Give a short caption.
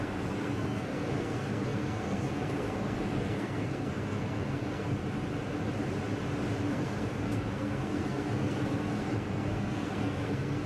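A 1985 KONE inclined elevator car, upgraded, travelling along its sloping shaft: a steady running noise with a low hum that holds unchanged throughout.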